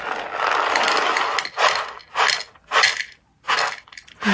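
Dry cat kibble shaken out of its box into a plastic dish: a run of rattling and rustling, then several short spurts of pellets.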